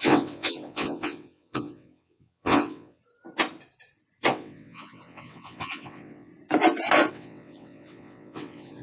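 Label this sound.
cooking pan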